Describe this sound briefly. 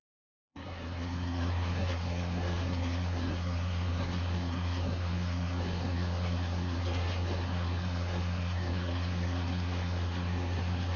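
White 2-105 tractor's six-cylinder diesel engine running steadily under load while pulling a hay tedder, heard from inside the cab.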